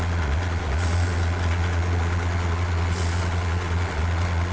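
Truck trial competition truck's diesel engine running with a deep, steady drone at low revs as the truck crawls over a steep dirt mound.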